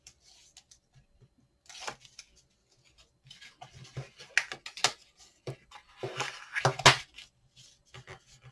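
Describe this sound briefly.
Black cardstock being pressed and rubbed down by hand and with a folder tool over a taped chipboard panel: scattered rustles, taps and rubs of paper.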